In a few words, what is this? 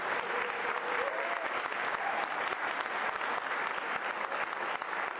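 applause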